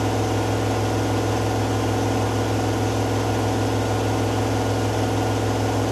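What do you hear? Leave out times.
Hoover Dynamic Next front-loading washing machine spinning its drum at high speed in the final spin of a cotton cycle: a steady motor hum with a fixed whine above it, unchanging throughout.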